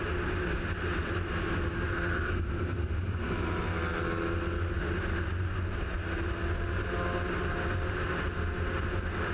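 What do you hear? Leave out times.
A vehicle running steadily on the move: a constant engine drone with a rush of noise over it, loud and unchanging throughout.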